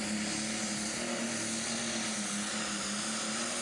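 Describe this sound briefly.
Light Super Stock pulling tractor's turbocharged diesel engine running loud and steady at full power as it drags the weight sled.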